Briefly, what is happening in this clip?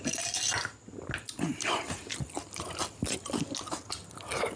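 Close-miked eating sounds: wet chewing and lip-smacking of mouthfuls of curried quail egg and gravy eaten by hand, with many sharp clicks.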